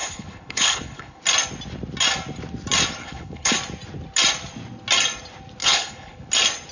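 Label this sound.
metal strikes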